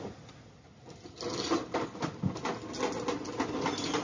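Small irregular clicks and scratches of wire leads and spade connectors being handled and pushed onto the terminals of a new HVAC run capacitor, starting about one and a half seconds in.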